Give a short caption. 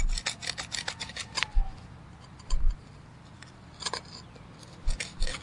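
Clusters of quick sharp clicks and scraping with low thuds, coming and going: handling and digging noises of metal and dirt worked close to the microphone.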